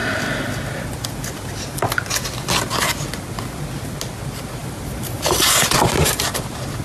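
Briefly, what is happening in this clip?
Paper and card being handled.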